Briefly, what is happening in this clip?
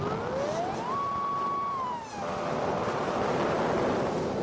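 Police car siren.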